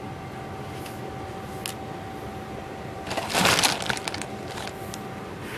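Handling noise from plastic pony beads and stretchy string being worked by hand: a few light clicks, and a brief louder rustling, crackling burst about halfway through.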